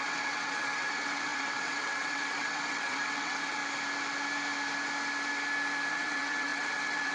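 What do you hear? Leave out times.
Mondial L1200 1200 W six-blade blender motor running at speed, blending frozen strawberries with milk.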